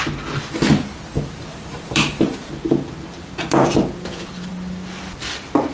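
Tools and parts being picked up and set down on a workbench: a handful of separate knocks and clatters, the loudest a little past halfway.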